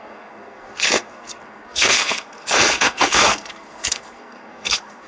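Short bursts of rustling and crinkling as paper and plastic wrapper trash is picked up off a cluttered floor, about seven in all, with the loudest near the end.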